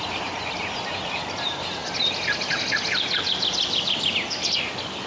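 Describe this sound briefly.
Songbirds singing over a steady outdoor hiss.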